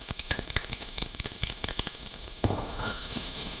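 Diced onions sizzling as they start to fry in hot oil in a saucepan, with a spoon clicking and scraping against the pan as they are stirred. The sizzle grows stronger about three seconds in.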